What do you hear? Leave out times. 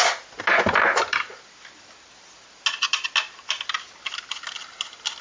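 Irregular plastic clicks, taps and rattles as AA batteries are pried out of a plastic walkie-talkie's battery compartment with a screwdriver and the case is handled.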